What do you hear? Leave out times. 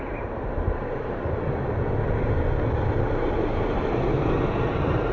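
A car passing close by on the street.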